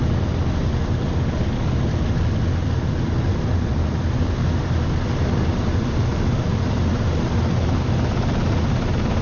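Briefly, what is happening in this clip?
Boeing B-29 Superfortress's four Wright R-3350 radial engines running as the bomber taxis: a loud, steady, deep propeller drone that grows slightly louder as the plane comes closer.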